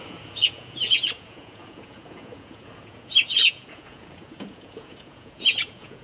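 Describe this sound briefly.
Eurasian tree sparrows chirping, many short sharp chirps in quick runs.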